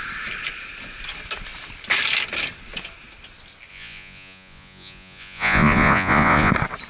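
Handling of a backpack brush cutter in a truck bed: light clicks and clatter, a short scraping rush about two seconds in, and a louder, longer one about five and a half seconds in as the machine is moved. The engine is not running.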